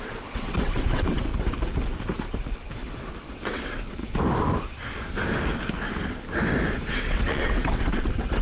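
Pivot Firebird enduro mountain bike descending a rough trail: tyres rumbling over dirt and roots, with the frame and drivetrain rattling and knocking. Two louder scrubbing swells come about halfway through and again about two-thirds in.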